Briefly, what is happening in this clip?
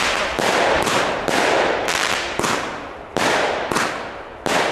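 Albert 'Extreme Terror' firework battery (48 shots, 20 and 24 mm) firing.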